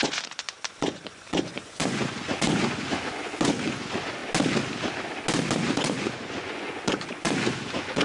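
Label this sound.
fireworks battery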